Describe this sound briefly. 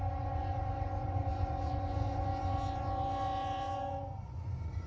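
Horn of an approaching Norfolk Southern GE freight locomotive.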